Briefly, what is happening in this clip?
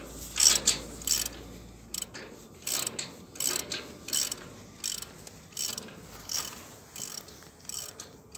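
Ratchet wrench working on the boom's bolts.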